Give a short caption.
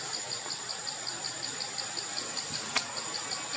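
Insects chirping.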